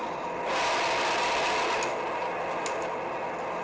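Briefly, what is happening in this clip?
Self-made sound-design track.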